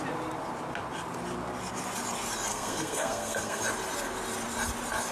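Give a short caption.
Knife blade rubbing in small circles on a wet 6000-grit King Japanese water stone, rocked to follow a convex edge.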